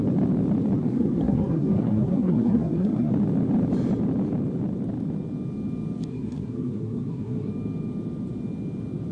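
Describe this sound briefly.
Cabin noise of an Embraer 195 jet airliner just after a night takeoff: the CF34 turbofans and the rushing air make a loud, steady rumble.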